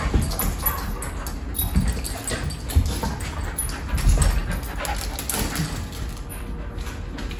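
A wire fox terrier and another dog play-wrestling: irregular scuffles, bumps and paw thumps, with a few small dog noises.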